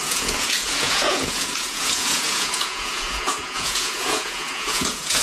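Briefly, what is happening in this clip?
Artificial Christmas tree branches being handled and spread.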